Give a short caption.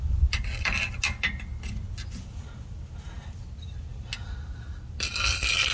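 Irregular metallic clinks and scrapes of a steel pry bar working against the exposed ring gear and differential carrier, checking the carrier for play.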